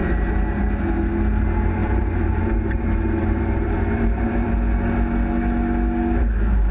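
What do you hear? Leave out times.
Four-cylinder engine of an Austin-Healey Sprite/MG Midget race car pulling hard at high revs, heard from the open cockpit.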